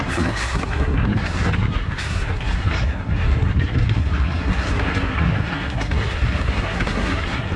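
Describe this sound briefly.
Mountain bike rolling fast down a dirt singletrack.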